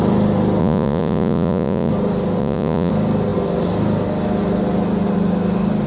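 Petrol lawn mower engine running steadily outside, a continuous even drone.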